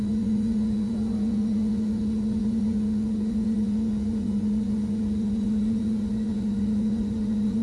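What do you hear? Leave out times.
Boeing 717-200's rear-mounted Rolls-Royce BR715 turbofans heard inside the cabin while taxiing.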